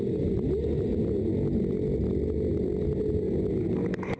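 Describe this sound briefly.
Motorcycle engines idling and being revved close by, the pitch rising and falling again and again as throttles are blipped.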